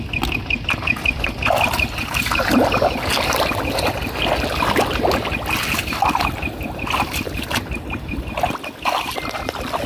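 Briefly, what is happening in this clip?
Irregular splashing and sloshing of shallow muddy water as bare hands dig and scoop through the mud, with the wet sloshing of wading steps.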